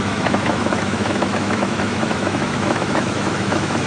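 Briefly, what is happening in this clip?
Date-processing line running: a steady motor hum from the machinery, with dried red dates clattering as they tumble over stainless-steel rods and conveyors.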